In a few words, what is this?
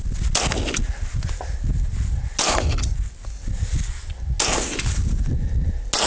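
pistol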